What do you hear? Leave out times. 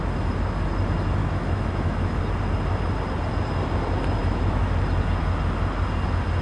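Diesel freight locomotive running under power as an intermodal train approaches, a low rumble that grows steadily louder as it nears.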